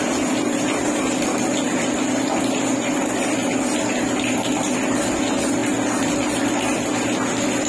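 Pencil drawing on paper: faint, scattered scratches of the graphite strokes over a steady hiss and a faint hum.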